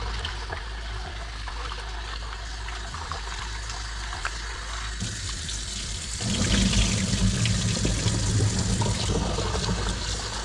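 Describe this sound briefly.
Kitchen tap running into a bowl of raw rice while a hand swishes and rubs the grains to rinse them, with water splashing and churning in the bowl.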